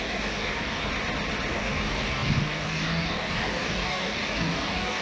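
Steady noise of machinery running, with a faint low hum wavering in and out and a short knock just under two and a half seconds in.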